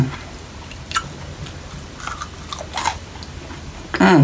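Close-miked chewing of oven-reheated fried food, with a few faint crunches and wet mouth clicks. A short hummed voice sound comes about four seconds in.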